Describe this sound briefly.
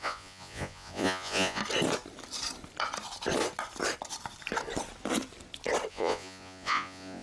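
Close-miked chewing of a mouthful of food.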